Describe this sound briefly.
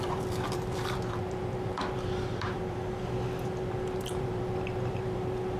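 A fork stirring thick mayonnaise-based tartar sauce in a plastic container.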